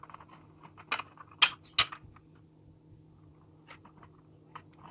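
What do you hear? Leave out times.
Light clicks and taps of hard 3D-printed plastic parts being handled as a carbon landing-gear axle is pushed through a printed strut and fuselage section.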